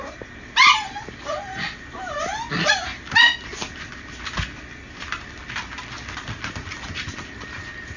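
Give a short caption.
Chesapeake Bay Retriever puppies play-fighting.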